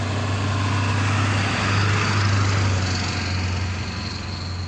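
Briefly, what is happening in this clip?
A large motor vehicle passing.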